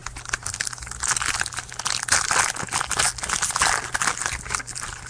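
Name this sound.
card pack wrapper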